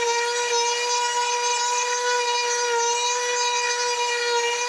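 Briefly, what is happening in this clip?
High-speed electric power tool spinning up and running with a steady high whine as it cuts into wood, its pitch wavering slightly as it bites.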